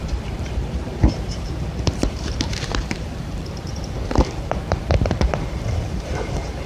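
Cats' paws and claws tapping on a wooden floor: scattered, irregular light clicks, busiest between about two and six seconds in.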